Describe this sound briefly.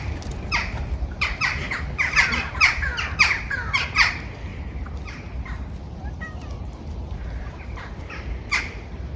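Crows cawing.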